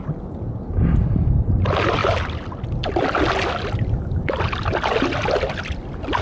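Water splashing and sloshing against a kayak in several short bursts.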